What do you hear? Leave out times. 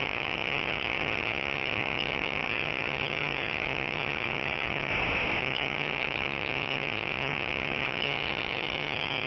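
Outdoor ambience: a steady hiss, strongest in the upper-middle range, with a handful of short, high chirps scattered through it.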